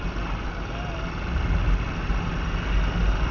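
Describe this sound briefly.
Motorbike engine running steadily while riding, with a fluctuating low wind rumble on the microphone.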